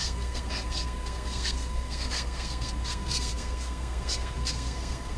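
Pencil scratching on paper in short, irregular strokes as a line drawing is sketched.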